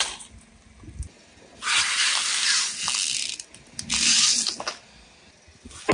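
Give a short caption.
Car tyre rolling over and crushing brittle objects.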